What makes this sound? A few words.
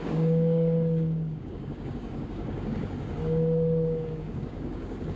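foghorn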